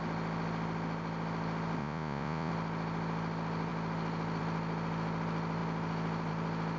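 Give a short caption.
Old Frick circular sawmill running with its saw blade spinning free, a steady hum from the engine and flat belt drive.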